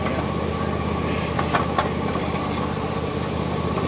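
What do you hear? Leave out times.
Miniature ride-on train running along its track: a steady engine hum with irregular clicks and clacks from the wheels on the rails.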